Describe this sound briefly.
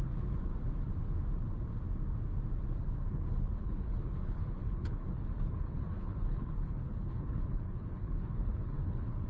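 Steady cabin noise of a 2021 Renault Arkana 1.3 TCe cruising at motorway speed, heard from inside the car: a low, even road and tyre rumble with wind noise.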